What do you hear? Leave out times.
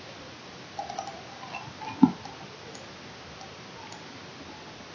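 A few computer mouse clicks over a faint steady hiss. The clicks come in small clusters.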